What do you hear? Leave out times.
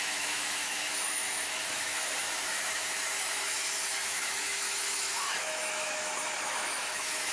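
Vacuum cleaner running steadily, with a high whine over its airflow noise.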